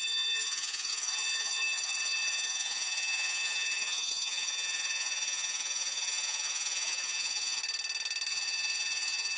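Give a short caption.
Spring-wound brass gong of a MasterGuard MG-50 heat-activated fire alarm ringing continuously under rapid hammer strikes, set off by removing its heat-detecting disc as in a fire.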